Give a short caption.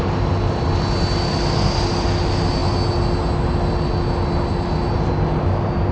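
Honey Bee King 4 radio-controlled helicopter in flight.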